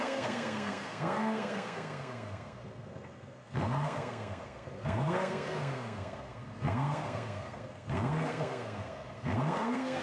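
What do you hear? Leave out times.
BMW M440i's B58 turbocharged straight-six, breathing through an Akrapovič four-pipe exhaust with HJS downpipe and Eventuri intake, revved stationary in about ten quick blips, each a sharp rise and fall in pitch.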